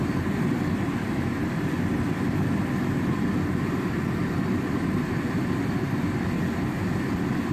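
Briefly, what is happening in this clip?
Endress diesel forced-air heater running: fan and burner flame give a steady, even rushing noise while the combustion chamber heats up towards red glow.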